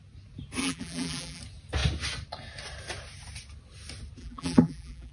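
Pencil strokes scratching on paper as lines are ruled along a plastic drawing template, with two light knocks, about 2 s and near 5 s in, as the templates are moved and set down.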